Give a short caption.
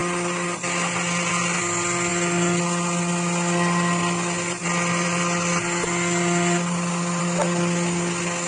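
Spindle motor of a homemade Arduino GRBL CNC router running at a steady pitch.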